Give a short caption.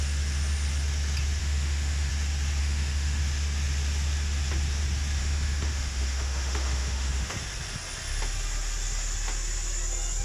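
Tractor-drawn air drill working through the field: a steady low machine drone with a constant hiss, heard from among the drill's openers.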